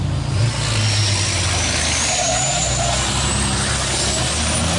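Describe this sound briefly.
A pack of diesel racing trucks running hard through a bend.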